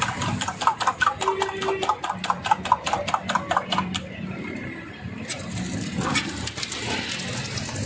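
Fork beating eggs in a steel bowl, a fast clinking at about six strokes a second that stops about four seconds in. From about halfway through, a steady sizzling hiss of oil on a hot flat-top griddle where buns are toasting.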